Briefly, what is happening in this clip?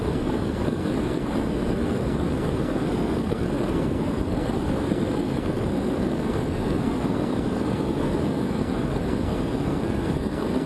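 Steady rushing wind noise on a camera riding in a foam cooler under a high-altitude weather balloon, an even, unbroken hiss and rumble with no engine or tone in it.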